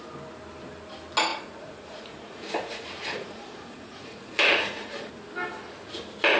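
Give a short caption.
Kitchen knife chopping a cucumber on a wooden cutting board: about a dozen irregular sharp knocks of the blade striking the board.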